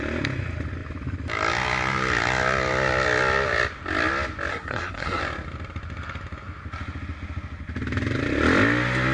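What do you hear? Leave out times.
ATV engine revving hard and easing off in repeated surges while climbing steep dirt slopes, with knocks and rattles from the rough ground.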